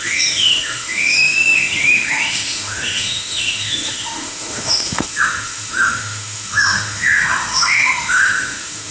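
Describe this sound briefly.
Male Chinese hwamei (Garrulax canorus) singing a long, rapid run of varied whistled phrases, with notes sliding up and down and breaking only briefly.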